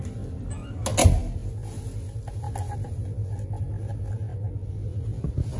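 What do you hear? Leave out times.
A hotel room key card is handled and slid into the wall-mounted power slot by the door, giving a few clicks and knocks, two of them louder, over a low steady hum.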